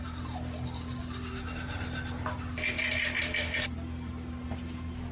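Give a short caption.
Small plastic pill bottle being opened and shaken.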